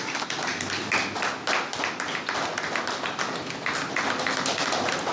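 Audience applauding: many hands clapping together in a steady patter of sharp claps, cut off abruptly at the end.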